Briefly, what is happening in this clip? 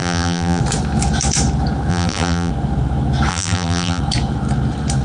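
Cooked blue crab shell being broken apart by hand.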